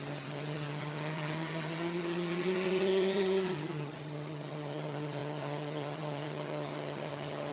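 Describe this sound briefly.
Rushing rocky stream flowing steadily.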